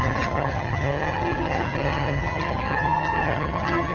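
Background voices of people talking nearby, fainter than a close speaker, over a steady low outdoor rumble.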